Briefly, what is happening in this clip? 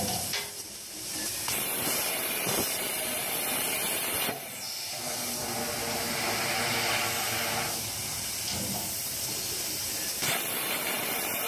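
CNC plasma cutting torch cutting a square steel tube.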